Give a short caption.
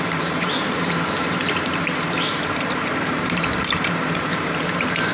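Water trickling and splashing in a plastic tub as a rust-removal soak is mixed, with scattered light clicks over a steady low hum.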